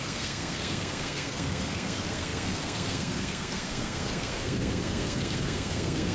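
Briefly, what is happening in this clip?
Medium rainstorm: steady rain hissing throughout.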